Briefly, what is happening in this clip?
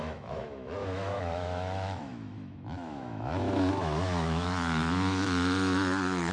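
Four-stroke dirt bike engine at full throttle, launching and climbing a steep hill.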